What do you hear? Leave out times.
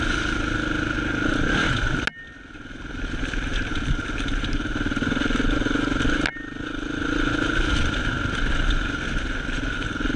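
Dirt bike engine running as it is ridden along a rough forest trail, the revs rising and easing with the throttle.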